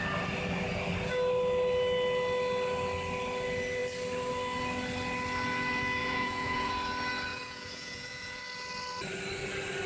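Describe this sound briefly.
Biesse Skill 1536 CNC router's spindle running and its cutter milling the wooden handrail part, a loud steady whine of several held tones over cutting noise.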